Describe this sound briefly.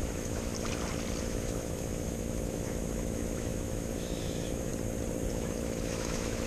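Steady low drone of a distant boat engine.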